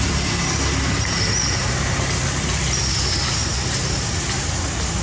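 Steady outdoor background noise with a low rumble, and two faint, thin, high-pitched calls about a second in and again about three seconds in.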